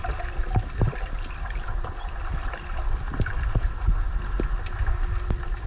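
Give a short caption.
Underwater ambience recorded beneath the sea surface: a steady low rumble of moving water with many scattered sharp clicks and crackles.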